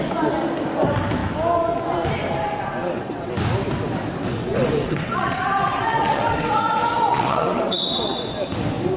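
Youth futsal match on a wooden sports-hall floor: the ball being kicked and bouncing, several short high squeaks, and players and spectators calling out, all echoing in the large hall.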